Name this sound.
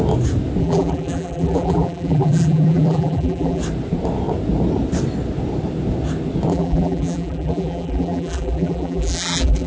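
pen on paper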